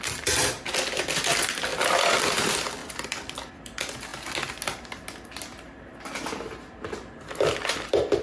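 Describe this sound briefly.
A plastic bag of dried banana chips crinkling in spells as it is handled and snipped open with scissors, and the chips rattling as they are tipped into a plastic canister.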